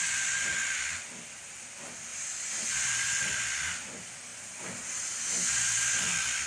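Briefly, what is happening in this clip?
A 1947 Baldwin 4-8-0 narrow-gauge steam locomotive pulling slowly away from a stop.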